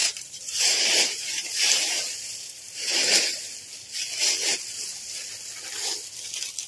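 Rustling and crinkling handling noise: about six short swishes roughly a second apart, growing fainter near the end.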